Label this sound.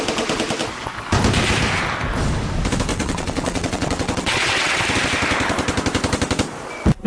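gunfire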